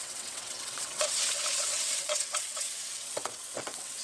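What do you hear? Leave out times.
Raw crayfish pieces sizzling in hot oil with fried chilli and garlic in a stainless steel pot, stirred with a wooden spoon.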